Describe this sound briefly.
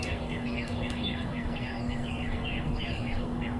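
Small birds chirping continuously, with many quick repeated chirps, over a steady low hum and background noise.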